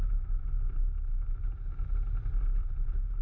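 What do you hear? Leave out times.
Touring motorcycle cruising at highway speed: a steady low engine drone mixed with wind rush on the bike-mounted microphone.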